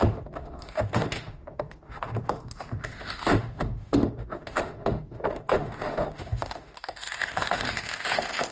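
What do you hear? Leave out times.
Dried gold-painted relief pieces being peeled and cracked off a stretched canvas: irregular crackling and tearing in several stretches, among scattered knocks and thuds.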